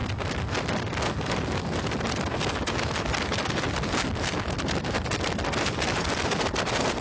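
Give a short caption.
Steady wind rushing over the microphone of a motorcycle riding at road speed, with the low drone of the motorcycle's engine and tyres underneath.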